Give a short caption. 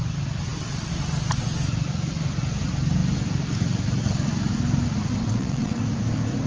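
Steady low rumble with a hiss over it.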